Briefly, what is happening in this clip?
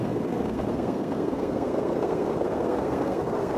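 BMW E34 540i's V8 engine idling.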